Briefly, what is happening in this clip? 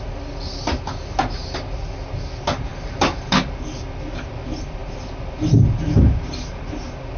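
Hobby servos in an R2-D2 replica opening and closing its dome panels and utility arms: repeated sharp clicks and snaps, in clusters, with short high servo buzzes.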